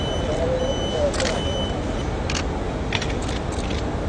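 Camera shutters clicking several times, in small clusters, over a low murmur of voices and steady outdoor background noise.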